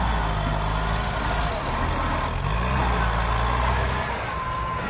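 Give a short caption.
Engines of two farm tractors with front dozer blades working under load as they push earth and a tree, the engine pitch rising and falling as the load changes.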